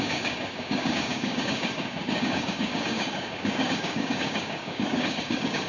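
Air-conditioned Indian Railways express coaches passing at speed close by: a steady loud rolling rumble with a rhythmic clickety-clack of wheels over rail joints.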